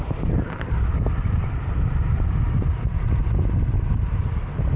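Wind buffeting the microphone of an action camera on a moving bicycle, a steady low rumble, with motor traffic on a busy road mixed in.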